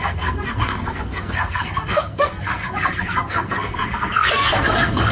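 A crowd of white meat chickens clucking and peeping in plastic poultry crates, with a cluster of crate knocks near the end as the lids are handled.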